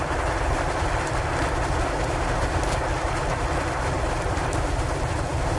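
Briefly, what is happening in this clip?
Steady wind-and-snowstorm noise with a few sharp crackles from a log fire.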